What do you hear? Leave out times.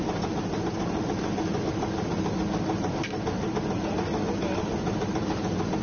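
Bulk feed truck's conveying machinery drawing feed from a silo outlet into its intake pipe.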